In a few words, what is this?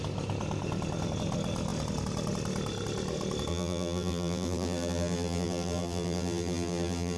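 leaf blower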